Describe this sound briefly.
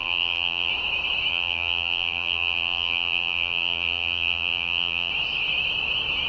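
Dense chorus of spring peepers at a wetland, many high-pitched peeps blending into one steady, unbroken ring.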